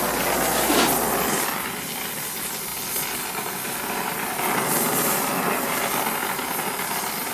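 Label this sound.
gas torch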